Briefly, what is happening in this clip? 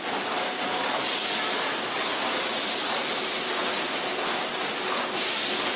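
Popsicle boxing packaging machine running: a steady, loud mechanical clatter.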